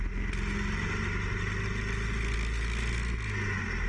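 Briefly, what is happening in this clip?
Harley-Davidson Ironhead Sportster XL1000's air-cooled V-twin running under way, heard from a tank-mounted camera over steady wind and road rush. The engine note drops and rises several times as the rider eases off and accelerates.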